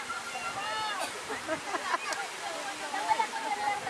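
Several people calling and shouting in high voices, with one long held call about three seconds in, over a steady rush of surf breaking on the beach.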